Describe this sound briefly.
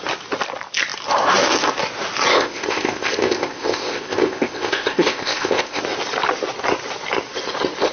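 Close-miked chewing of a McDonald's bulgogi burger and kimchi, a steady run of wet mouth clicks and smacks.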